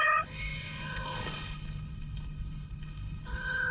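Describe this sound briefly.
Stray cat meowing repeatedly: six drawn-out meows.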